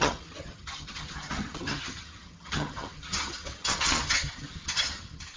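Irregular knocks and light clatter, a string of short sharp sounds with no steady machine running.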